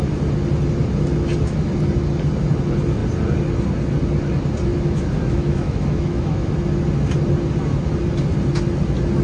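Steady low hum inside the cabin of an Airbus A321, the aircraft's systems running with a constant tone, and a few faint clicks scattered through it.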